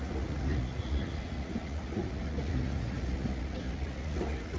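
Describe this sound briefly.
Wind buffeting the microphone as a low, uneven rumble, with faint voices of people nearby now and then.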